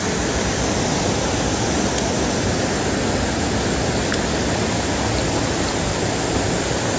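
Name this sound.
stream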